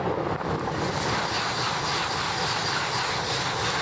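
Shinkansen bullet train coming out of a tunnel and passing at high speed. A rush of air and running noise builds from about a second in and then holds steady as the cars go by.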